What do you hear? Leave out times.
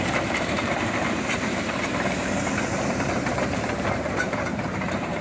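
Cat 312D L tracked excavator's diesel engine running steadily under hydraulic working load as the boom, arm and bucket move, with a few sharp knocks.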